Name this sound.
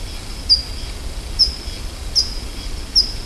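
animal calls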